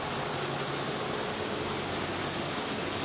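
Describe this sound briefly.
Doral Monticello sports cruiser's MerCruiser six-cylinder diesel running at speed on the water.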